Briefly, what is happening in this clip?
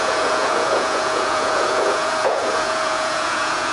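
A few knocks.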